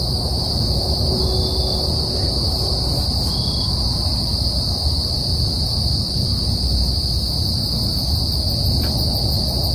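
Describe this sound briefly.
Industrial production noise: a constant high-pitched whine over a low rumble, steady throughout.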